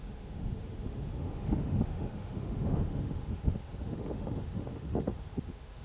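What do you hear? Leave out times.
Wind rumbling on the camera microphone, with irregular rustling and knocks.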